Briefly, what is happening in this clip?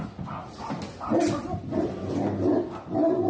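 A dog barking and whining, a run of short calls one after another.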